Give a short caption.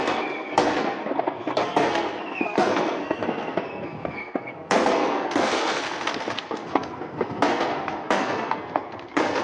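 Fireworks going off.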